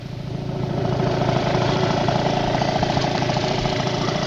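Piaggio NRG Extreme 50cc two-stroke scooter engine, stock but fitted with a Yasuni R aftermarket exhaust, idling steadily with a fast, even pulse.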